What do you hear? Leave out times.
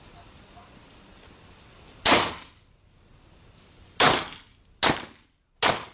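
Handgun shots from several shooters firing at will.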